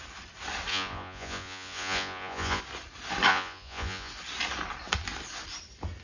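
A soap-soaked sponge being squeezed and released in thick foam, giving wet squelching and crackling bubbles in irregular swells. It eases off in the last second or so.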